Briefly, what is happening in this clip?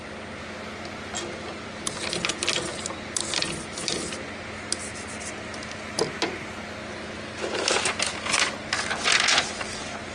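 A hand ink brayer is rolled quickly back and forth through tacky black letterpress ink on an ink slab, a loud, rapid rubbing that runs in close-spaced strokes.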